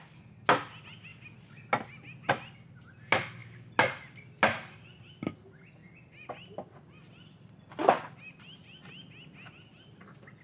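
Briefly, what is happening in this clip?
Machete blows chopping bamboo.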